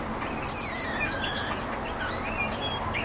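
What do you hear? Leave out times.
Captive cage birds chirping and calling: scattered short chirps.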